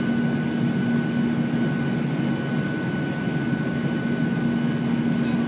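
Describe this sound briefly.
Boeing 737-800's CFM56-7B jet engines and rushing airflow heard inside the cabin in flight: a steady drone with a constant low hum and a faint high whine.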